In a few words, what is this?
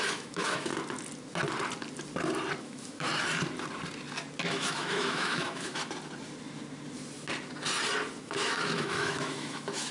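spoon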